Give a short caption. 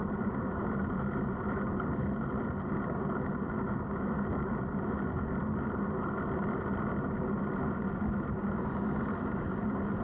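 Steady wind rumble and tyre noise picked up by a bike-mounted camera on a moving road bike.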